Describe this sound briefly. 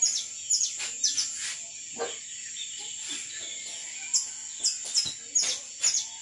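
Steady high-pitched drone of night insects.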